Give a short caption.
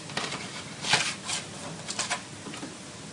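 A 7-inch vinyl record being slid out of its cardboard picture sleeve and plastic inner sleeve: a few soft clicks.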